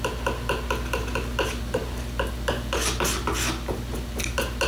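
Steady, even ticking, about three ticks a second, with a faint rubbing around three seconds in as a brush mixes oil paint on palette paper, and one sharper click near the end.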